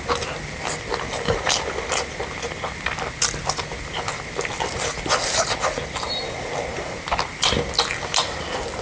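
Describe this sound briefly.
Close-miked chewing and biting of meat curry eaten by hand.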